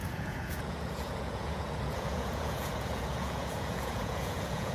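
Steady rush of white-water river rapids, with wind rumbling on the microphone.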